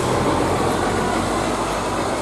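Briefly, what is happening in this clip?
Concrete pump truck's diesel engine running as the truck drives slowly by, a steady engine drone under street noise.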